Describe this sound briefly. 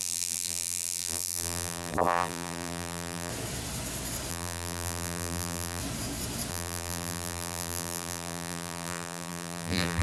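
Sequins and glitter shaken from a plastic shaker jar into a glass bowl of slime.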